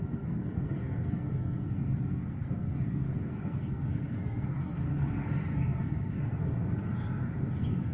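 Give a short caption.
Birds chirping and singing.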